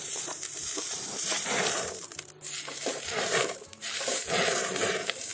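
Oil and fat sizzling on a very hot steel griddle as a lump of fat is pressed onto the plate and flares up in flame. The hiss comes in three long surges.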